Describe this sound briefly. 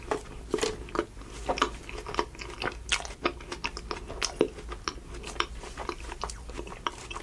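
Close-miked chewing and crunching of a Good Humor chocolate eclair ice cream bar with a crumbly coating, a steady run of irregular crackles and crunches.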